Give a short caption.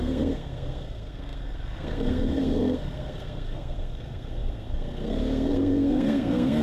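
Enduro dirt bike engine heard from on board while riding a rough trail, revving up and dropping back over and over as the rider accelerates and eases off, over a steady low rumble.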